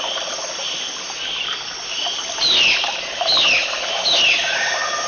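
Rainforest ambience of insects and frogs calling steadily, with a high call that drops in pitch repeated four times over the second half.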